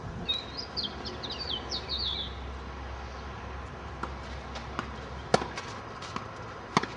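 A songbird sings a quick run of high chirping notes for about two seconds. Then a tennis rally on a clay court is heard as a series of sharp pops from racket strikes and ball bounces, two of them loudest, about a second and a half apart.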